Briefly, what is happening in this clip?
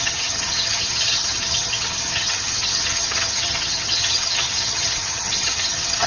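Raw beef mince burger patties sizzling in hot oil in a frying pan.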